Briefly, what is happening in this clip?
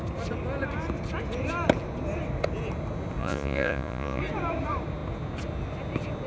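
Tennis balls struck by rackets on an outdoor court.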